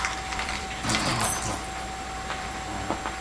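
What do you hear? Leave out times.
Kong Wobbler treat dispenser knocked and tipped over by a dog, dry treats rattling inside its hard plastic shell in irregular clattering runs of clicks.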